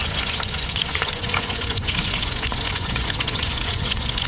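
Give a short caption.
A whole tilapia deep-frying in hot cooking oil in a kawali (wok), sizzling steadily.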